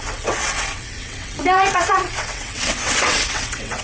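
A short spoken phrase about two seconds in, then a brief rustle of plastic packaging.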